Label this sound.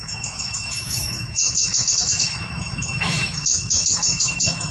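wildlife chirping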